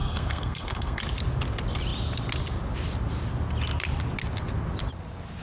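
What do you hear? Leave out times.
A folding camp chair's metal pole frame being folded by hand, its segments clicking and rattling against each other.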